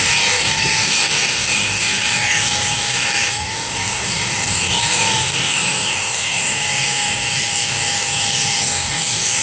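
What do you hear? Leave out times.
Angle grinder with a cutting disc slicing through a steel bar: a high motor whine that sags in pitch while the disc bites and climbs back each time it is eased off, several times.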